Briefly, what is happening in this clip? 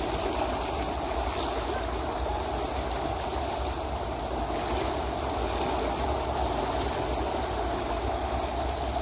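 The Logan River running over choppy shallows: a steady, even rush of flowing water.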